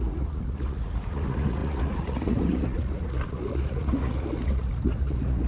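Steady wind rumble on a GoPro's microphone, with faint rustling and a few light knocks.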